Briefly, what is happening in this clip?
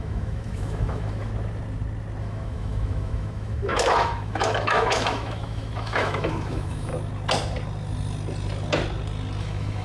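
New Holland mini excavator's diesel engine running steadily, with irregular bursts of cracking, scraping and clattering as the bucket tears into the beaver dam's sticks and mud.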